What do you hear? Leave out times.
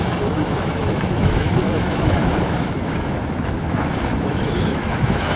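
Geyser venting steam with a steady, low rushing noise, mixed with wind buffeting the microphone.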